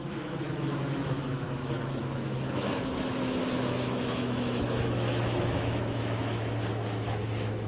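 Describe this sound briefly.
Twin-turboprop airliner on final approach, growing louder as it nears and passes low overhead, with a deep, steady propeller drone.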